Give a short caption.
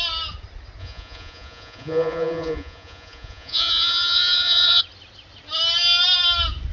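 Ewe and lambs bleating.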